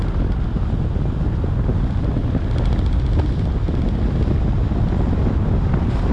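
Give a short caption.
Steady low rumble of wind and road noise from a car driving along a road, buffeting the microphone.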